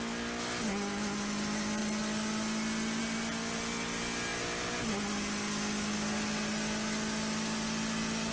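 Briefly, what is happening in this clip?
Race car engine heard from inside the cockpit under hard acceleration. Its pitch climbs and drops back in steps several times.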